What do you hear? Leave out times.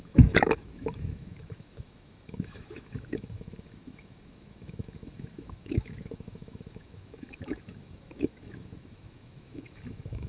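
Underwater sound picked up through a diver's camera housing.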